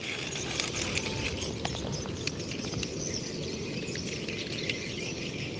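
Steady high-pitched outdoor hiss with a few faint light clicks as a small toy car is picked up off loose rock and handled.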